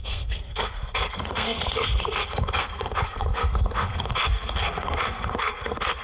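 A dog panting hard and fast, about three to four breaths a second, after a mile run in warm weather: the owner takes the heavy panting for the sign of an out-of-shape dog.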